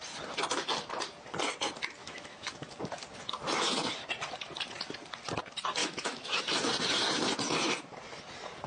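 Close-miked eating of a cooked goat's head: meat pulled apart by hand and wet, smacking chewing and sucking, full of sharp wet clicks with breathy stretches in between.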